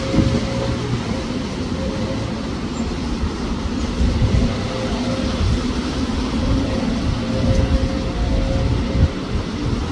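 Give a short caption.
Wind buffeting the microphone in a steady rushing noise with gusty low rumble, over a faint steady hum.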